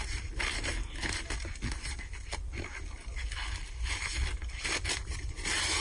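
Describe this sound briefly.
Hand-sewing grosgrain ribbon with needle and thread: faint rustling of the ribbon and small clicks.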